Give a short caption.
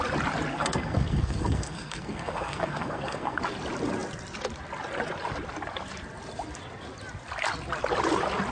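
Outdoor ambience with wind rumbling on the microphone and a few sharp handling clicks.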